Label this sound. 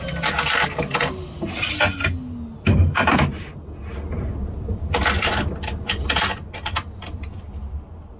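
power tool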